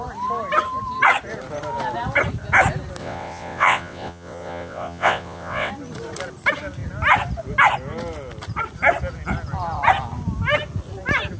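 A 12-week-old German Shepherd puppy barking repeatedly in short, high-pitched barks, roughly one a second, as it lunges on the leash at a training rag.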